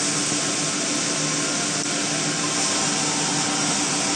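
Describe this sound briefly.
Automatic car wash heard from inside the car: a steady rush of water spray and cloth washing against the body over a low machinery hum.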